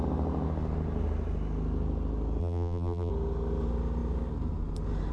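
BMW R1250GS motorcycle's boxer-twin engine running under way, with wind hiss over it; the engine note shifts about half a second in and again near the end.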